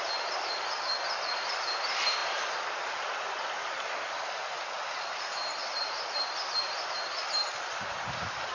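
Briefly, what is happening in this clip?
Small mountain stream trickling and babbling over rocks, a steady rush of water, while a small songbird repeats a quick, high trilling phrase several times.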